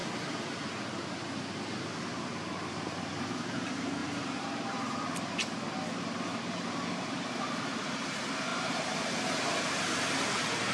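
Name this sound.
ambient noise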